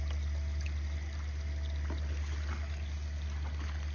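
Water sloshing and trickling as a plastic gold pan is worked in a tub of muddy water, with faint splashes, over a steady low rumble.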